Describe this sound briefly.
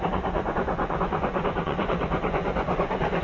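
GWR pannier tank steam locomotive No. 7714 working hard, with a rapid run of exhaust beats.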